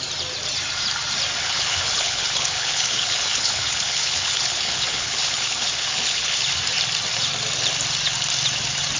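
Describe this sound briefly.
A steady, low engine-like drone under an even hiss, slowly getting louder.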